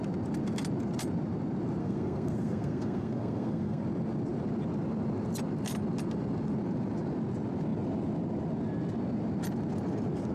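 Steady in-flight cabin noise inside an Airbus A350-900 airliner: a constant low rushing roar, with a few faint clicks scattered through it.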